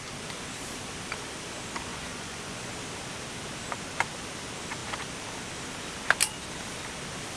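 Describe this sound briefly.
Scattered sharp clicks and knocks as camping gear is handled and a long tarp pole is pulled out of the back of a small car, over a steady high hiss.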